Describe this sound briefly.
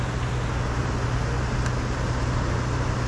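Steady low rumble of road traffic.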